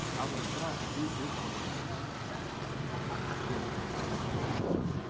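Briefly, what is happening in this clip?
Road traffic noise, with a motor scooter passing close by.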